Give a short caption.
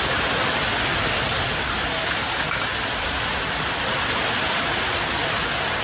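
Heavy rain falling steadily, an even hiss of rain on surfaces.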